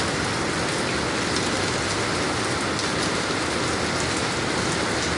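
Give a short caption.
Heavy rain pouring down: a steady, even hiss of rainfall on the wet pavement and roofs, with scattered sharp taps of nearby drops.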